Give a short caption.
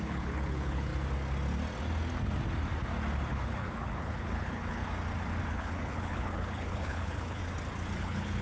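A car being refuelled at a gas pump: fuel runs through the nozzle into the tank over a steady rumble of traffic and vehicles.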